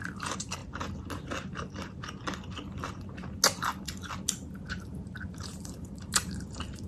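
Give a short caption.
A person chewing and biting braised pork hock adobo, with many irregular sharp clicks of mouth and teeth.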